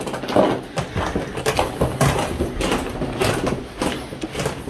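Footsteps crunching and scuffing on a grit- and debris-strewn floor: a faint, irregular series of steps.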